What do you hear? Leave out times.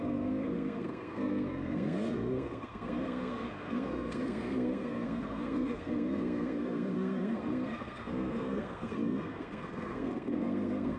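Dirt bike engine revving hard and falling off again and again as the rider works the throttle and gears through an enduro course, with a few light clatters.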